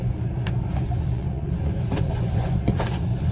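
A steady low hum, with a few faint rustles and taps as T-shirt sleeves are pulled and knotted behind the head.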